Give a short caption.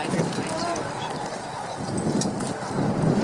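Hoofbeats of a horse cantering on sand arena footing, under faint background voices.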